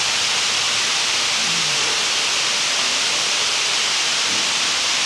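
Water pouring down a tall indoor cascade wall, a four-storey waterfall feature, making a steady, even hiss of falling water.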